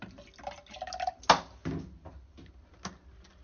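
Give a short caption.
Water dripping and splashing as wet filter cartridges are pulled out of a reverse-osmosis water purifier's filter housings, with scattered plastic knocks from the cartridges and housings.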